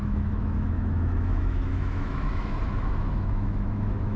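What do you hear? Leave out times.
Car engine and road rumble while driving.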